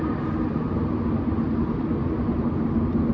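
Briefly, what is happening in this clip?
Steady low rumble and hum of a metro station's background machinery and train noise, holding at an even level throughout.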